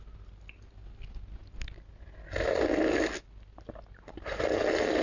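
Spoon and fork stirring sambal through a bowl of bakso in broth, in two loud strokes of about a second each, the first about two seconds in.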